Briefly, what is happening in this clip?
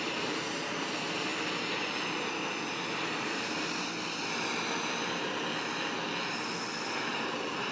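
Hand-held gas torch burning with a steady rushing hiss as its blue flame is swept over pine boards, scorching the wood.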